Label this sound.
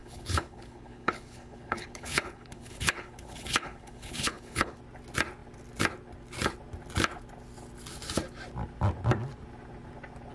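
knife chopping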